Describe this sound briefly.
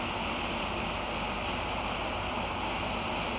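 DB class 294 diesel shunting locomotive running as it draws a train of loaded flat wagons closer, a steady engine and rolling rumble that grows gradually louder.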